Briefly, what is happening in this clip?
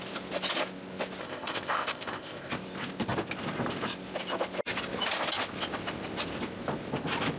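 Irregular knocks, taps and clatters of a corrugated metal ceiling panel being jiggled up into place on a drywall lift, with the aluminium stepladder clanking now and then, over a steady low hum.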